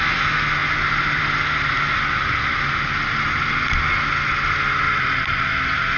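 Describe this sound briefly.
Polaris snowmobile engine and track running under way, with wind noise.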